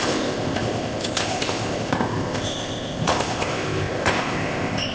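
Badminton rally: a shuttlecock struck back and forth by rackets with sharp cracks about once a second, the loudest two about three and four seconds in, between short high squeaks of court shoes on the floor.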